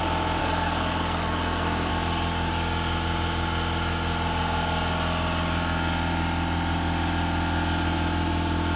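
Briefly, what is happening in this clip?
Electric angle grinder with a surface prep pad running steadily, stripping surface rust from a sheet-steel seat pan.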